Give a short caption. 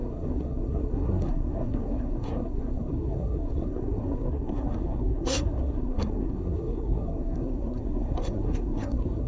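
Eating sounds: scattered crunches and clicks as crispy fried chicken skin is bitten and chewed, with an occasional clink of a spoon against a bowl, two sharper knocks standing out, all over a steady low hum.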